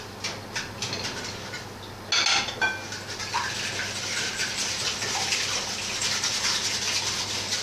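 Hand whisk beating eggs and sugar in a glass bowl: a fast, steady scraping clatter against the glass. It begins after a few light clicks and a louder knock on the bowl about two seconds in.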